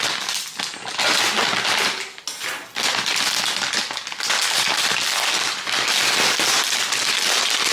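A thin plastic packaging bag crinkling and tearing as it is slit with a knife and pulled apart by hand. It comes in loud, dense bursts, with short pauses about half a second in and near two and a half seconds in.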